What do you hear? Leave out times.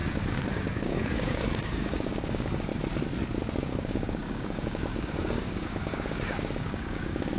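Trials motorcycle engines running and blipping at low revs as the riders move off together, picked up by a camera mounted on one of the bikes.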